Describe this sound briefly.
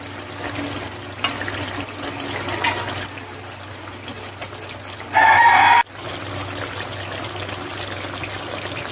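Pork and coconut milk simmering in a wok, a faint steady bubbling.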